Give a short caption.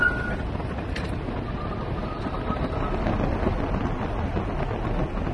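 Steady wind rush on the microphone and road noise from a Juiced Scorpion X e-bike riding at speed.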